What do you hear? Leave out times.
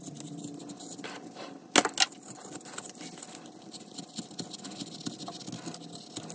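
Sanding: a loud, even rubbing noise in three long stretches with two short breaks, after a quieter stretch of faint handling sounds.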